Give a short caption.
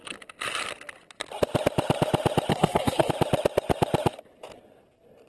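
AK-style airsoft rifle firing full-auto in three bursts.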